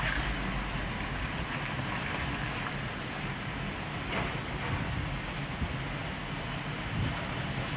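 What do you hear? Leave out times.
Excavator demolishing an old wooden house: a steady engine drone with occasional sharp knocks and cracks of timber as the grapple tears at the frame.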